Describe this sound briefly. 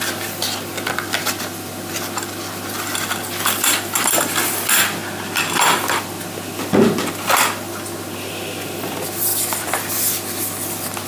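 Hands handling a clear hard-plastic clamshell package with a metal phone bumper inside.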